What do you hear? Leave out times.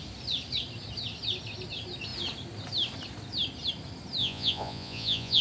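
Chicks peeping.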